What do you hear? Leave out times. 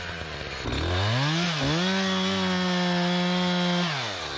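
Two-stroke chainsaw cutting through a large oak trunk at full throttle, making the back cut to fell the tree. The revs drop sharply and climb back up several times as the throttle is let off and squeezed again.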